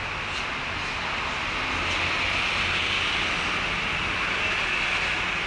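Steady low rumble of an engine running in the background, with an even hiss above it and no knocks or tool strikes.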